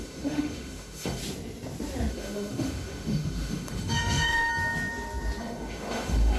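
A single bell strike about three and a half seconds in, a clear ringing tone that dies away over about two seconds.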